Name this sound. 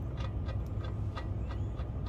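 hand tool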